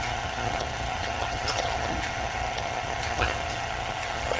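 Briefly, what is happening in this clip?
A steady hum of several fixed tones throughout, broken by a handful of faint short sounds.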